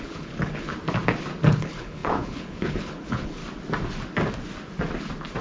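Footsteps walking on a gravel-and-dirt track inside a stone-vaulted tunnel, at about two steps a second, with the tunnel adding a room-like echo.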